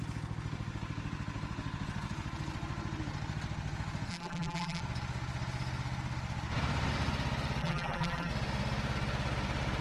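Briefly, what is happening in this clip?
Engine of an MT8-070 Mini two-wheel walking tractor running steadily while ploughing.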